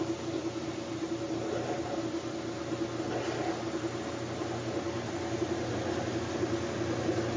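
Kenmore 80 series top-load washing machine spinning its empty tub on fast spin speed: a steady motor hum with a whir, getting a little louder in the second half.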